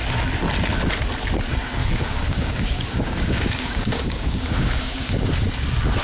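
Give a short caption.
Mountain bike riding over a dirt singletrack: a constant low rumble of wind on the microphone and tyres on the trail, with frequent clicks and rattles from the bike and camera mount jolting over roots and bumps.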